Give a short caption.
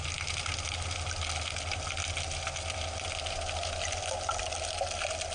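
Heard underwater.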